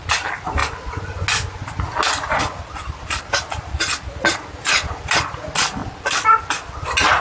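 Caged sunbird (kolibri ninja) giving short, sharp clicking chip notes, two or three a second at irregular intervals.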